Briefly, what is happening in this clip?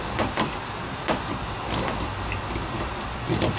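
Hand screwdriver tightening a screw through a pad eye into a kayak hull.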